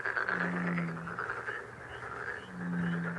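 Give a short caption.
Countryside ambience: a continuous chorus of frogs calling.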